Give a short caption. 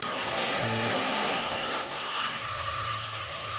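Table saw running with a steady motor hum while wooden boards are fed through the blade, cutting noise coming and going with each pass.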